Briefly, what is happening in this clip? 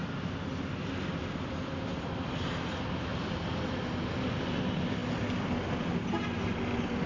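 Steady road traffic noise, with motor vehicles running and passing close by.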